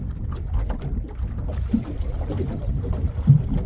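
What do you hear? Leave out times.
Uneven low rumble of wind on the microphone, with water lapping against the hull of a small open fishing boat drifting at sea.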